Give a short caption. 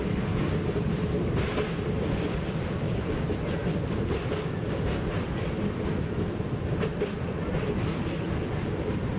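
Passenger express train running over a river bridge, heard from inside the coach at an open window: a steady, heavy rumble of wheels on rail with a few faint clicks.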